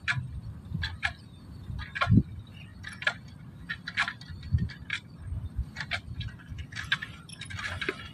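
Irregular light clicks and ticks, roughly one or two a second, over a low rumble.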